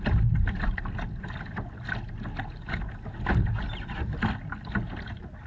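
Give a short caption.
Water slapping and splashing irregularly against the bow of a Laser sailing dinghy under way.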